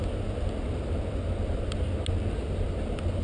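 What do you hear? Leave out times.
Wind buffeting the camera's microphone, a steady low rumble that rises and falls.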